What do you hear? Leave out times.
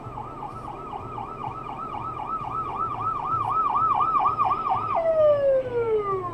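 Emergency-vehicle siren in fast yelp.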